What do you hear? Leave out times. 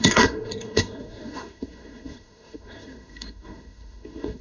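Soft rustling and rubbing of cotton fabric as a one-inch hem is folded and pressed down along its edge by hand.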